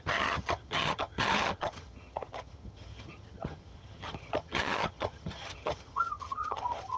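Wide drywall taping knife spreading topping compound on the wall and scraping against the mud pan: a few short scraping strokes with sharp clicks of the blade. A brief wavering whistle follows near the end.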